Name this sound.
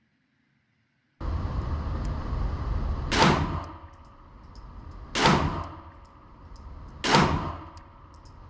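pistol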